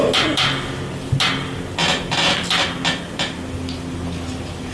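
A series of irregular sharp clicks and knocks of hard objects being handled, about eight in the first three and a half seconds, each with a short ring, over a faint low hum.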